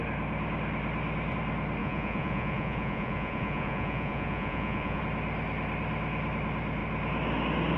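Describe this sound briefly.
MÁV class 418 (M47 'Csörgő') diesel-hydraulic locomotive idling.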